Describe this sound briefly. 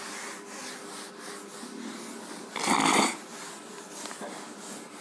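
Cloth wiping across a whiteboard in repeated rubbing strokes, erasing marker writing.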